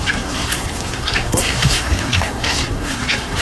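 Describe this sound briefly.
Dogs, an Old English Sheepdog and a Labrador Retriever, eating dry kibble from a floor bowl and off a hard floor: scattered crunches and clicks of chewing and kibble knocking about.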